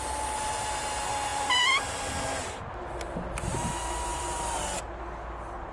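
Cordless drill-driver driving wood screws through boards into the floor frame. The first run lasts about three seconds and ends in a brief, louder rising squeal. After a short blip comes a second run of just over a second.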